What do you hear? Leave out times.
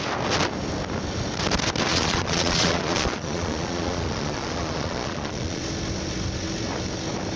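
Wind rushing over the microphone of a moving motorcycle, with its engine running underneath.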